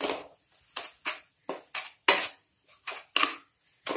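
Wooden spatula scraping and stirring powdered sugar into mawa in a kadai, in a series of short strokes about two a second.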